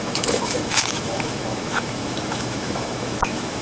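Steady hiss with a few faint, short clicks and crackles, a small cluster of them a little over half a second in and a single sharper click near the end.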